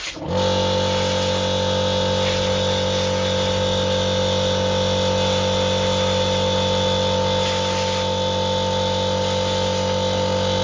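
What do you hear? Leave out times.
Two short hisses of compressed air.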